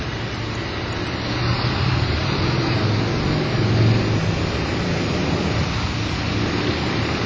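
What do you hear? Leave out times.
Bombardier Talent electric multiple unit pulling away over the tracks.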